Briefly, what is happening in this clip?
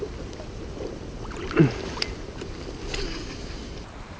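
Water sloshing and handling noises around a small inflatable PVC fishing raft, with scattered small clicks.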